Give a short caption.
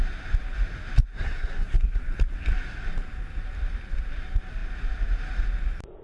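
Wind buffeting an action camera's microphone as a skier runs downhill, over the steady hiss of skis sliding on hard-packed snow.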